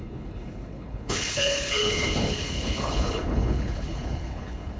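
Sotetsu 8000 series electric train car: a sudden hiss of compressed air starts about a second in and lasts about two seconds over the car's low steady rumble.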